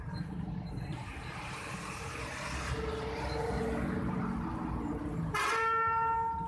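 Engine and road noise of motor traffic on the move. Near the end a loud vehicle horn sounds once, starting suddenly and holding for about a second.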